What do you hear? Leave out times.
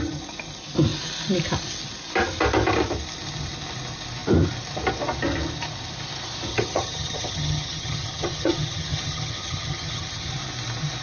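Electric raclette grill sizzling steadily as slices of raclette cheese heat in its small pans under the element.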